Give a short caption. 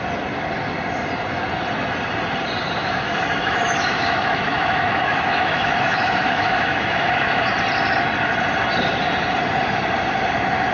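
LNER A4 Pacific 60009 'Union of South Africa', a three-cylinder steam locomotive, working a train away from a station in the distance: a steady sound that grows gradually louder as it approaches.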